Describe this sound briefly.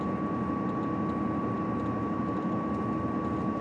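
Inside a 2010 MCI D4500CL coach cruising at highway speed: its Cummins ISM diesel engine running steadily under road and tyre noise, with a steady high whine throughout.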